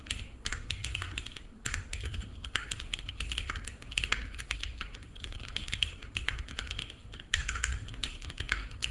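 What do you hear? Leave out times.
Continuous typing on a 60% mechanical keyboard with a POM plate in an unfoamed o-ring-mounted case, Cherry MX Brown tactile switches with switch films, and GMK keycaps.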